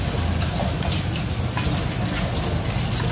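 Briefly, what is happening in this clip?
Wooden chopsticks tossing shredded pork skin and lean pork in a ceramic bowl: soft rustling with many small irregular clicks, over a steady low hum.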